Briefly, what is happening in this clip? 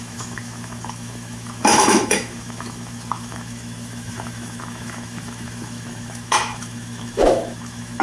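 Chicken-feet soup boiling in a non-stick saucepan, with a steady bubbling.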